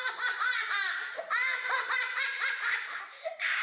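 A boy and a girl laughing hard, the boy while being tickled: loud, high-pitched laughter in quick repeated bursts, with two brief breaks.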